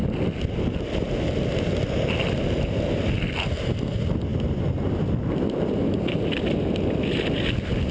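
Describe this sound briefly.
Wind rumbling over a fast-moving camera's microphone, mixed with the hiss of longboard wheels rolling and sliding on wet asphalt. The rumble is steady and loud, with brighter hissing spells now and then.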